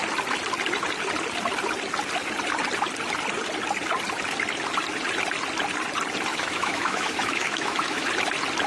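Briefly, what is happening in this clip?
A small creek babbling over rocks.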